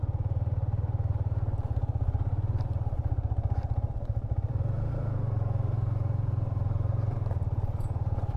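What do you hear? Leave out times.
Yamaha MT-15's 155 cc single-cylinder engine running steadily as the bike rides along.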